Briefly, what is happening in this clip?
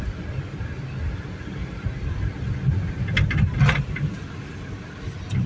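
Car cabin on a rutted dirt road: a steady low rumble of the tyres and engine.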